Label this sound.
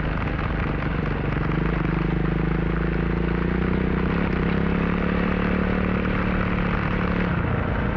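motorcycle engine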